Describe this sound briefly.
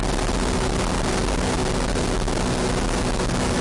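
Ultralight aircraft's engine and propeller running at a steady cruise drone, with air rushing over the microphone.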